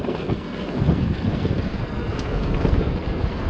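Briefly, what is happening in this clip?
Wind rushing over the microphone of a camera mounted on a moving mountain bike, with the low rumble of the tyres on the path and frequent short rattling knocks as the bike rolls over bumps.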